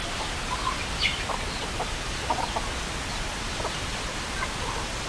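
Chickens clucking, a scattering of short calls from the flock at irregular intervals over a steady background hiss.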